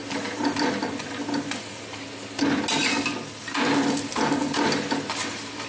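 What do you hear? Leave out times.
Flat metal spatula working a paratha on a tawa griddle: light scrapes.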